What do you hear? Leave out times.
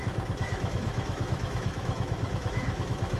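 Boat diesel engine running with a fast, even beat.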